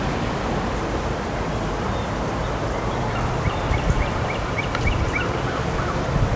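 A bird's rapid run of short, repeated calls, from about three seconds in to about five and a half, over a steady low rumble of background noise.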